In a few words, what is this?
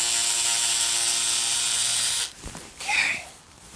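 electric cutter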